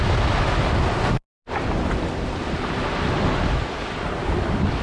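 Gentle sea waves washing onto a sandy beach, with wind rumbling on the microphone. The sound cuts out completely for a split second about one and a half seconds in, then carries on.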